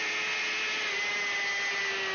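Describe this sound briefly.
Racing sportbike engine running at high revs.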